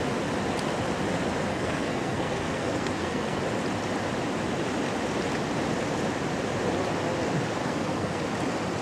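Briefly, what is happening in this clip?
Fast-flowing river rushing over stones: a steady, unbroken rush of water.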